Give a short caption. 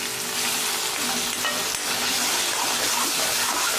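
Chopped tomato frying in hot oil in a kadhai, sizzling steadily, while a steel spatula stirs it with scraping and a few sharp taps against the pan.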